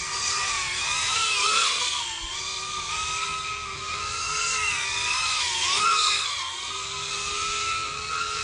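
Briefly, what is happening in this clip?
GEPRC CineLog 35 FPV drone's brushless motors and propellers whining in flight. The pitch rises and falls as the throttle changes.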